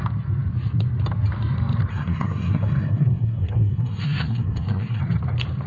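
Sonified Earth's magnetic field signals from ESA's Swarm satellites: a dense, steady low rumble with scattered crackles.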